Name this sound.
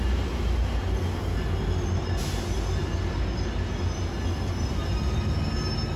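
train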